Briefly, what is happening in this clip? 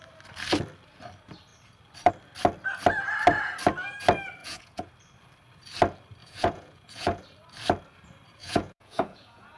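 A cleaver shredding red cabbage on a thick round wooden chopping block: sharp knocks, each with a short ringing tone.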